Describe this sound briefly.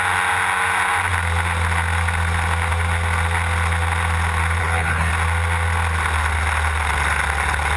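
Desert Aircraft DA-150 twin-cylinder two-stroke petrol engine of a large-scale RC aerobatic plane, heard close up from an onboard camera, running loud with its propeller.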